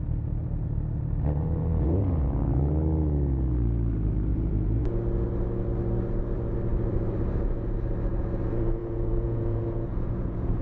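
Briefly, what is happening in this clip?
Sport motorcycle engine under way.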